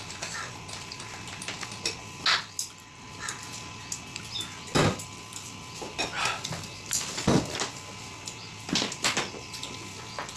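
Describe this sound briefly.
Hands mixing and scooping rice on stainless-steel plates: scattered clinks and scrapes of fingers against the metal, with a few sharper knocks.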